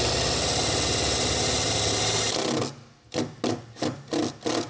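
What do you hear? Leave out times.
Cordless impact driver driving a self-tapping screw through a trailer-connector bracket into an aluminum truck bed.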